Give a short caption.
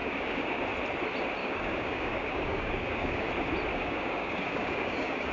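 Steady rushing of running water, an even outdoor hiss with faint high chirps.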